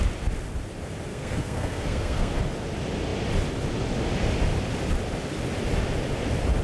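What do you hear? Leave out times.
Storm wind buffeting the microphone in irregular gusts over the steady rush of a rough, breaking sea.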